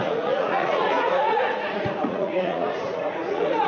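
Several voices shouting and calling over one another without pause, as players and onlookers do during football play.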